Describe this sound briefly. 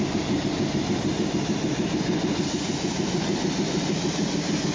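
Diesel locomotive engine idling steadily, a continuous low rapid throb.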